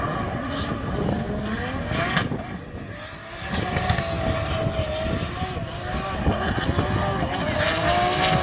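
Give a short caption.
Drift cars sliding in tandem: engines revving hard, their pitch rising and falling again and again as the throttle is worked, over tyre squeal.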